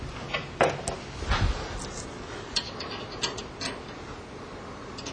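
Light metal clicks and taps at uneven spacing, about ten in all and the strongest about a second in, as the guide foot is set in place on a band resaw's blade guide.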